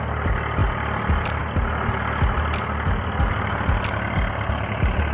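Diesel tractor engine sound idling steadily, a low, even chugging beat of about three pulses a second.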